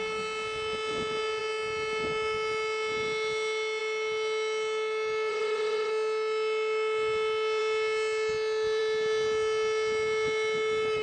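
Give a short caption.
Roof-mounted electromechanical fire-station siren sounding a loud steady tone as the commemorative signal for the Warsaw Uprising anniversary.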